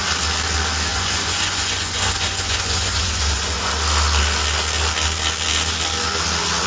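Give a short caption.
Flexible-shaft rotary tool running steadily, its 80-grit abrasive tape on a felt mandrel grinding inside the port of a cast-iron classic Mini A-series cylinder head to blend the casting and grinding marks. A steady low motor hum under a continuous hissing scuff of abrasive on metal.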